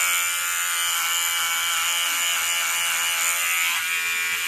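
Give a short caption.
Electric beard trimmer running with a steady buzz as it cuts down a full beard.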